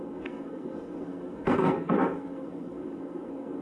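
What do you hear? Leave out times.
Water poured from a glass measuring cup into a stainless-steel pot, a steady splashing pour with small ticks.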